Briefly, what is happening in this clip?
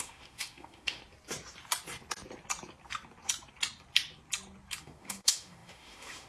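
Close-miked eating sounds: a person chewing sticky braised meat.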